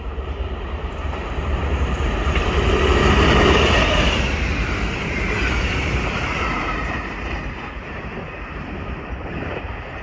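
Freight train hauled by a class MZ diesel locomotive passing close by. The noise grows to a peak about three seconds in, then the long rake of covered wagons keeps rolling past with a steadier wheel-on-rail noise that slowly fades.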